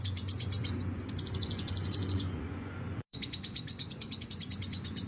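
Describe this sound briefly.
Fischer's lovebird giving its long 'ngekek' chatter: a fast, unbroken stream of high chirps.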